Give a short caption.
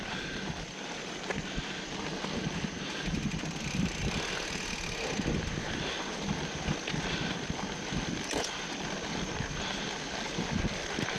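Mountain bike being ridden on a dirt trail: a steady rumble of tyres and wind on the microphone, with frequent irregular knocks and rattles from the bike over bumps.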